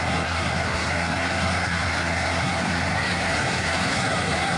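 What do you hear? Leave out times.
Small crawler tractor's diesel engine running steadily while it pulls a rotary tiller through the soil.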